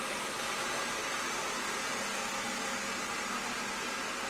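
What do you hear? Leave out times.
Xiaomi Roborock S5 robot vacuum running steadily, a constant whir of its suction fan while it cleans in mopping mode.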